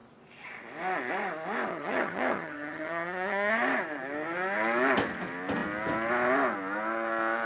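A man imitating a Yamaha R15 sports motorcycle with his voice, revving as if racing: the engine note first wobbles quickly up and down, then climbs in long rising sweeps that drop back and climb again, like a bike shifting up through the gears.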